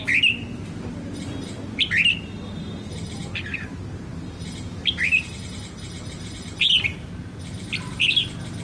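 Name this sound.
bulbul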